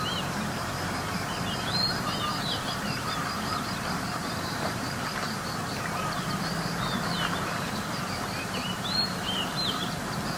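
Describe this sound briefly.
Birds giving many short, high chirps over a steady outdoor background hiss.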